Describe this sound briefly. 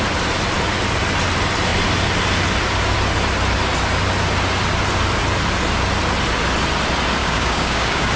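Light rain dripping on concrete close by, over the steady wash of busy traffic on wet roads, with a low rumble that swells and fades as vehicles pass.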